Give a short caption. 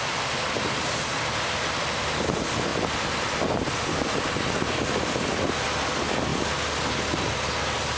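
River ferry boat's engine running steadily as the boat pulls away from the landing, with wind buffeting the microphone.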